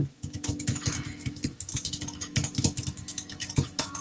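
Typing on a computer keyboard: a quick, uneven run of keystrokes over a steady low hum.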